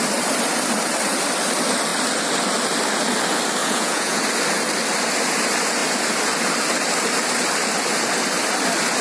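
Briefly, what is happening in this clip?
Rushing water of a waterfall and its rocky cascade: a steady, unbroken rush of white water.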